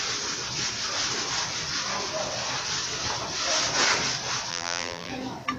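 A whiteboard being wiped with a cloth: a soft rubbing hiss repeated stroke after stroke. A short, sharp sound comes just before the end.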